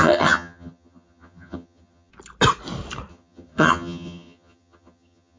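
A person coughing three times over about four seconds, each cough short and sudden.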